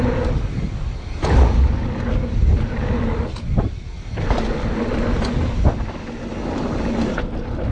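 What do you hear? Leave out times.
Wind buffeting an action camera's microphone, mixed with the rumble of mountain bike tyres rolling over a dirt and gravel trail at speed. The noise is steady and loud, dropping out briefly several times.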